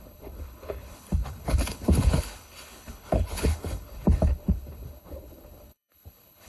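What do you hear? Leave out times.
Irregular soft thumps, taps and scrapes against a cardboard box.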